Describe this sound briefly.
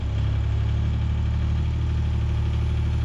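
The engine of a JLG 3394RT rough-terrain scissor lift runs steadily at raised speed, driving the hydraulics as the scissor platform rises.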